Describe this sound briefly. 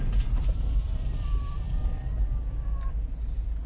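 Vehicle engine rumbling steadily while driving, heard from inside the cab.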